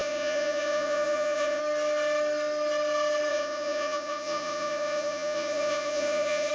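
Multi-spindle 4-axis CNC wood router cutting: the spindles give a steady whine with several overtones, over a hiss of cutting noise as the bits carve wooden pieces turning on rotary axes.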